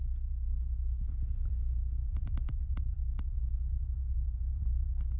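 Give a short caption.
Heavy diesel engine running close by: a steady, low throbbing rumble, with a few sharp ticks over it.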